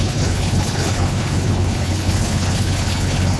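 Chao Phraya river passenger boat's engine running steadily with a low drone, under a constant rush of water and wind.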